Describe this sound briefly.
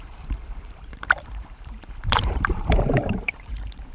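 Seawater sloshing and splashing against a waterproof camera housing as it bobs at the surface, dipping in and out of the waves. The sound comes in irregular splashy bursts, muffled through the housing, with quieter stretches between.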